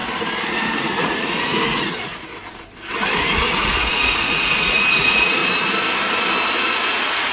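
Handheld power drill with a mixing paddle churning Mediclay clay powder into water in a plastic bucket, its motor whining steadily. It winds down and stops about two and a half seconds in, then starts up again at once and runs on.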